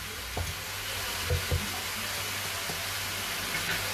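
Chop suey vegetables in sauce sizzling and simmering in a pan, with a steady hiss. A few short knocks of a utensil against the pan come through, two close together about one and a half seconds in.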